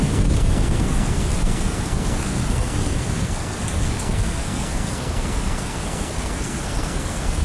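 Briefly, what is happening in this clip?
Steady rain with low rolling thunder.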